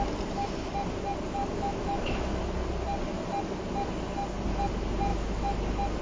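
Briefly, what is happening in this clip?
Car's reversing parking-sensor beeper.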